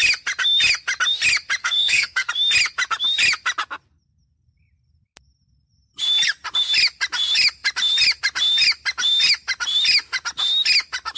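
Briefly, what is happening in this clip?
Grey francolin calling.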